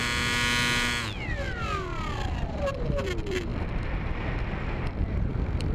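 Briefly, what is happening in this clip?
Wind rushing over a Bixler 2 RC foam plane's onboard camera as it flies low.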